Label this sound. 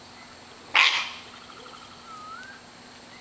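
cockatoo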